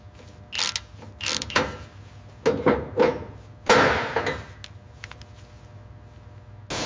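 Cordless ratchet and metal strap hardware on a tank clicking and clanking in a handful of separate strokes, the loudest a ringing clank about three and a half seconds in. A steady hiss starts near the end.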